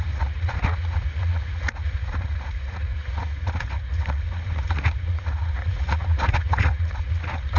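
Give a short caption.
Wind buffeting the microphone of a camera mounted on a windsurf rig, making a steady heavy low rumble. Frequent short sharp slaps and splashes come through it as the board runs over chop at speed.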